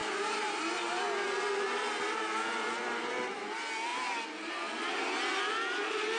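Engines of a pack of small open-wheel dirt-track race cars running at speed together, several overlapping engine notes rising and falling.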